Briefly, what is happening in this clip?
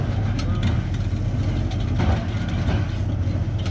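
Caterpillar D9H bulldozer's diesel engine running steadily as the machine rips rock with its rear shank, with a few sharp clanks and cracks over the drone.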